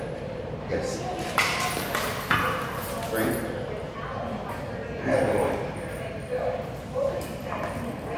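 Indistinct voices in a large tiled room, broken by two short, sharp taps about one and two seconds in.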